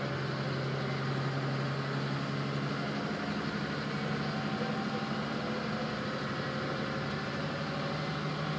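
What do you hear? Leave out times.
Diesel railcar running under power, heard from inside the carriage.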